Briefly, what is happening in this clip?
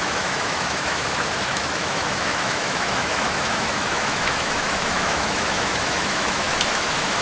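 Steady, even rain falling, with a few slightly louder spatters now and then.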